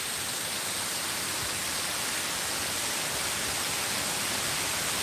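Small artificial waterfall: water splashing down a stepped stone cascade into a pond, a steady rushing hiss that grows slowly louder.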